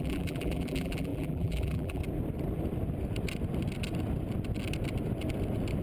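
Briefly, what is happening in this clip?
Wind buffeting the microphone of a camera on a moving bicycle: a loud, steady rumble broken by frequent crackling gusts.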